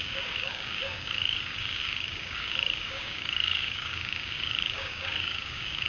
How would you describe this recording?
Frogs chirping, Dogs barking, In Wetland Park